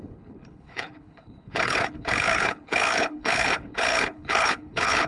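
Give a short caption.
Hand tool worked in quick repeated strokes on tractor metalwork.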